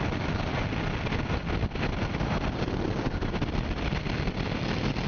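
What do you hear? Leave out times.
Kawasaki Z900 motorcycle under way: its inline-four engine running steadily under a constant rush of wind on the microphone.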